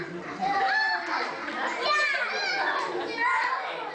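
Several young children calling out and talking at once, their high-pitched voices overlapping.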